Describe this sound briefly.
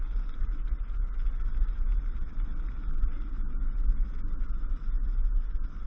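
Steady low rumble of wind buffeting and a kite buggy rolling over firm beach sand, with a faint steady hum and scattered small ticks throughout.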